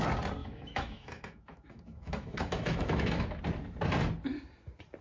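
A door being shut, with rustling and scattered knocks and a louder thump about four seconds in.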